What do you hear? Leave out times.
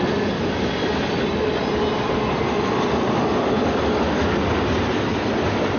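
Freight train's tank cars and covered hopper cars rolling past close by: a steady, continuous noise of steel wheels on rail.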